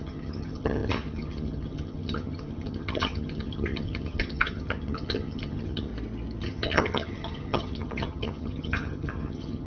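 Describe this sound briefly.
Apple cider vinegar pouring from a bottle into a large glass jar of chopped roots and herbs, with irregular glugs and splashes.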